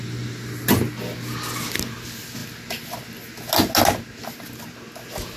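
1982 SMC D4W36 36-inch ceiling fan running with a steady low motor hum. A small knock comes about half a second in, and a loud double knock about three and a half seconds in.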